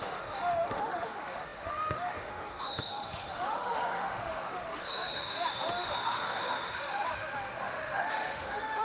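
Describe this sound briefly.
Gym sound of a basketball game: the ball bouncing on the hardwood court and sneakers squeaking briefly, under steady chatter and calls from many players and spectators, all echoing in a large hall.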